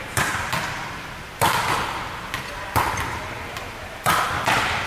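Volleyballs being hit and smacking the hardwood gym floor, about six sharp, irregular smacks, each echoing through the large hall.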